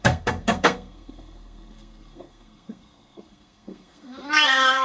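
Four quick knocks about a quarter second in, then near the end one long, loud, slightly rising meow from a Siamese cat calling after its owner, who has gone downstairs behind a closed door.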